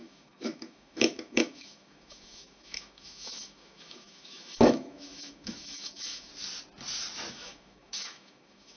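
Steel scissors snipping through a fabric strip, a few crisp cuts with the two loudest close together about a second in. A single sharp knock on the table about halfway, then fabric rustling as the strip is handled.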